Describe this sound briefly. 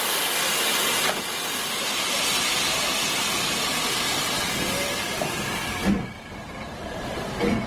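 Steam locomotive hissing loudly as steam escapes from its cylinder drain cocks.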